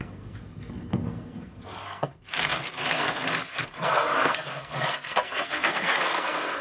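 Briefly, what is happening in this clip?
Metal baking tray scraping and grating across the floor of a traditional masonry oven as it is pulled out: a few light knocks.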